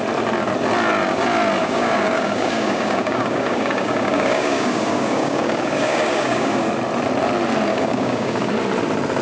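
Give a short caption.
Several motorcycle engines running and revving at once in a dense, overlapping din.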